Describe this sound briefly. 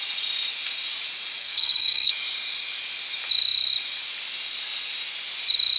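Herd of white-lipped peccaries foraging in leaf litter at night: many sharp clicks and rustles.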